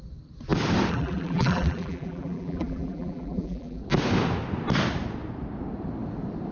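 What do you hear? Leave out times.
Pyro King Major Riot 500-gram firework cake firing its 1.5-inch ball shells.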